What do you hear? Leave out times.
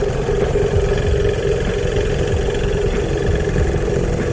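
Hydraulic press pump motor running with a steady hum as the ram squashes a plastic gum container.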